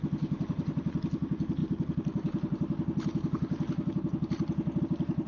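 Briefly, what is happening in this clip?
Small engine of an outrigger motorboat running steadily underway, with a fast, even pulse.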